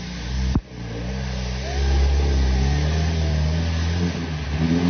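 A 4x4's engine is revved hard and held at high revs as it ploughs through deep mud. There is an abrupt cut under a second in; after it the engine note climbs and stays loud until it stops sharply near the end.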